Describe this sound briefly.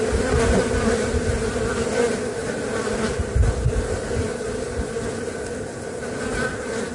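Flies buzzing around a roadkill carcass: a faint, steady, wavering drone.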